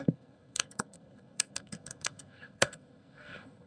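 Typing a password on a computer keyboard: about a dozen quick, uneven keystroke clicks over roughly three seconds, then a faint short hiss near the end.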